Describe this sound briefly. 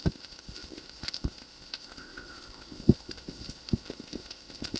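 Underwater ambience through an action camera's housing: a steady high hiss with scattered sharp clicks and crackles.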